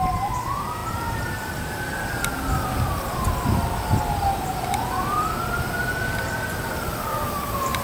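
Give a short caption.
A wailing emergency-vehicle siren.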